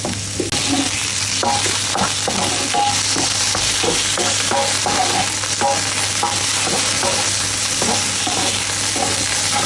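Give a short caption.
Diced pork belly and shallots sizzling in a hot nonstick frying pan, stirred with a wooden spoon and a slotted spatula that click and scrape against the pan.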